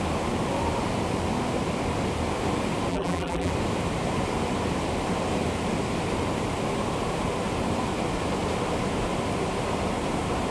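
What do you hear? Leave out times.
Long subway escalator running: a steady mechanical rumble and hiss from the moving steps and drive, with a faint steady hum.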